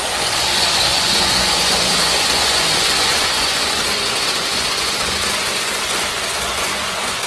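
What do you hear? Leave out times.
N-gauge model train running along its track, its wheels and motor making a steady rolling whir.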